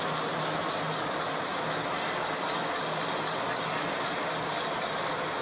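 Snack extruder production line running: a steady motor hum under a dense, rapid mechanical clatter, unchanging throughout.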